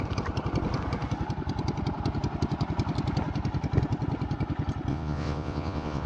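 Motorcycle engine running at low revs with a steady, rapid putter of exhaust pulses, the bike rolling slowly.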